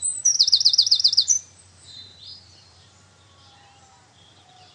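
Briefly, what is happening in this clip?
Birdsong: a bird sings bouts of quick, high chirps, each building to a loud, fast trill.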